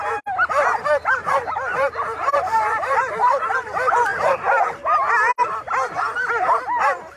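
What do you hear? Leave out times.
A team of Alaskan husky sled dogs yelping, yipping and whining all at once in a dense, overlapping chorus.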